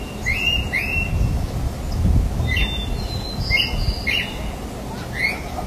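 Birds chirping: short, separate calls, some sweeping downward, coming every half-second to a second or so, over a steady low rumble.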